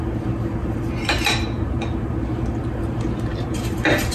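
Chef's knife cutting a firm seitan sausage and clicking against the plate beneath: a quick cluster of clicks about one and a half seconds in and one sharper click near the end, over a steady low hum.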